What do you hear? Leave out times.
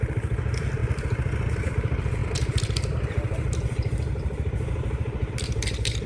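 Motorcycle engine idling close by, a steady low rumble with a fast even beat.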